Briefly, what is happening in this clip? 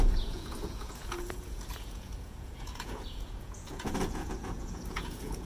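The power ramp and sliding door of a 2015 Toyota Sienna with a VMI Northstar wheelchair conversion are stowing and closing.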